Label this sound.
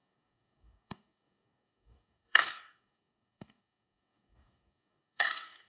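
candy wrapper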